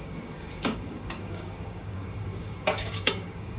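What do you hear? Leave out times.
A metal ladle clinking and scraping against a metal kadai and a steel plate as prawn curry is served out: a string of irregular sharp clinks.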